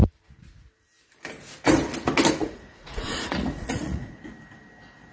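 A sharp knock right at the start, then after a second of quiet a couple of seconds of clattering knocks and rustling, like a door or objects being handled.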